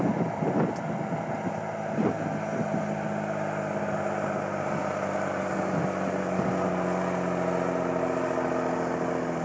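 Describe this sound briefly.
Diesel engine of a JCB Fastrac 7230 tractor (a Cummins six-cylinder) hauling a loaded sugar beet trailer beside a running beet harvester, growing steadily louder as it comes close.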